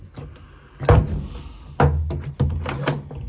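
An old painted timber door stuck in its frame, being pushed and rattled: a loud knock about a second in, then several more knocks with a low rumble as it shifts against the frame.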